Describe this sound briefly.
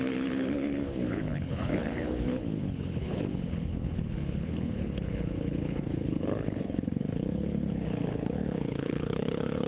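Dirt bike engine on a motocross track, heard from the rider's helmet camera, revving up and down over and over as the rider accelerates and backs off, with rushing noise over the microphone.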